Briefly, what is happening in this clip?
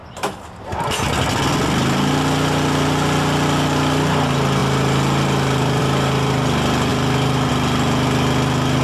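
Cold start of the Honda 11 hp single-cylinder engine on a Ransomes Bobcat 36-inch walk-behind mower: a few quick pulls of the recoil starter.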